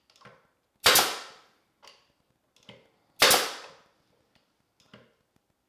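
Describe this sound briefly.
Brad nailer firing brads into a plywood drawer frame.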